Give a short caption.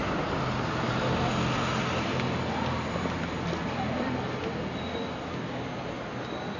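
Single-deck diesel bus engine running as the bus drives past at low speed.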